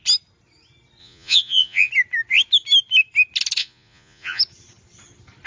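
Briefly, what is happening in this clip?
A cucak ijo (green leafbird) singing loudly in phrases of rapid chirping notes that sweep up and down, broken by short pauses.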